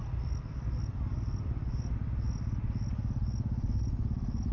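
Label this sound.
insects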